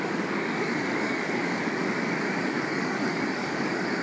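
Steady rush of fast-flowing creek water below a dam, an even hiss with no separate splashes or clicks.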